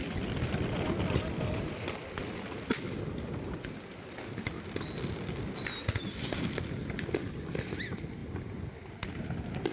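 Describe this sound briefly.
Fireworks going off one after another: many sharp cracks and bangs over a continuous rumble of booms.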